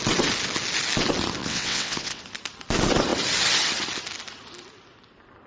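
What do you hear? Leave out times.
Fireworks going off: a quick run of launch shots, bangs and crackle.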